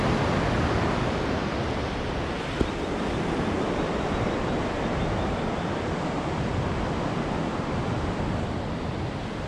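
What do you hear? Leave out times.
Rushing mountain river running high with snowmelt: a steady rush of white water, mixed with wind on the microphone.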